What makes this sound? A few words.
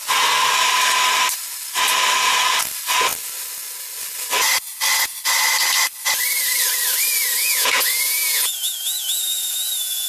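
welder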